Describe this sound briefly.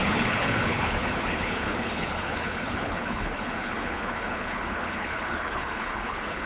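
Steam locomotive Speyerbach and its passenger coaches passing close by on the rails.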